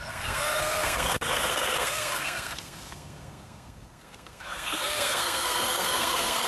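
SKIL 40-volt brushless cordless pole saw running in two bursts of about two and a half seconds each, its electric motor whining up to speed and winding down again each time. The chain cuts small overhead limbs very easily.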